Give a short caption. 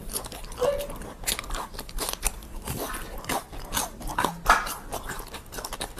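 Close-miked biting and chewing of a fried round cake with a crisp golden crust.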